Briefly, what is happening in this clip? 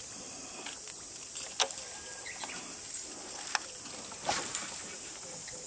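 Summer outdoor ambience on the water.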